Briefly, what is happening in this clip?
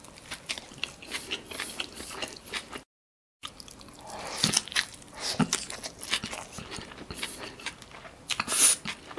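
Close-miked mouth sounds of a person biting and chewing a beef burger in a soft bun with onions: many small clicks of lips and food.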